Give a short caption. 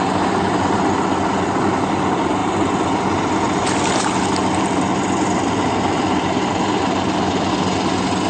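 FMWorld WD102Pro rice combine harvester running steadily as it cuts through standing rice, a constant engine drone with the machinery churning.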